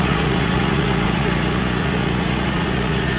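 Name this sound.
generator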